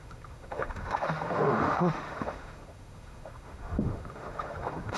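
Striped bass thrashing and splashing at the water's surface beside the boat. A few sharp knocks come near the end.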